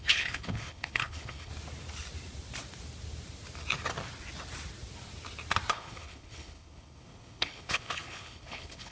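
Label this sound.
page turning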